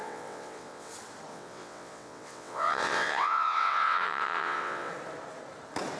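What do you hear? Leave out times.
Loud shouts during a karate kumite bout, fighters' kiai and yells around the mat, about seven of them, each starting sharply and ringing on in a large hall. Thuds of strikes and feet on the mats come in between.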